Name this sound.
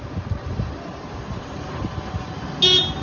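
car horn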